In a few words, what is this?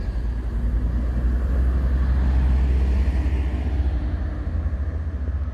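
diesel train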